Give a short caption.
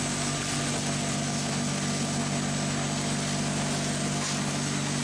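Ritmo XL plaster spraying machine running: a steady electric motor and pump drone with several humming tones that step slightly in pitch now and then.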